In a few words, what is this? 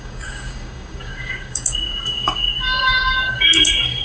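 computer mouse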